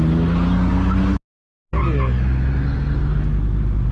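Vehicle engine accelerating, its note climbing steadily in pitch; the sound cuts out completely for about half a second, then returns as a steady, lower engine note.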